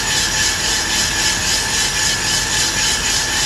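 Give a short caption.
Aillio Bullet R1 V2 drum coffee roaster running mid-roast: its fan and the beans tumbling in the turning drum make a steady rushing hiss with a slight regular pulse. There are no cracking pops yet.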